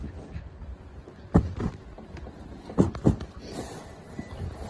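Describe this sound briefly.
Jack Russell terrier panting.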